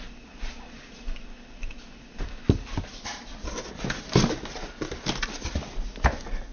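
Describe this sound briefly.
A cardboard shipping box being handled and opened by hand.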